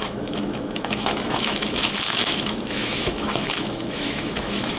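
Clear plastic sleeve of a diamond painting canvas crinkling and rustling as the canvas is handled and pressed flat, with a louder crackle about two seconds in.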